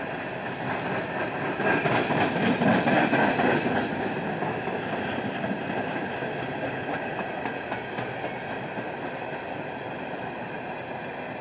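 Empty coal cars of a freight train rolling past, a steady rumble with wheels clicking over the rail joints. It swells louder for a couple of seconds about one and a half seconds in.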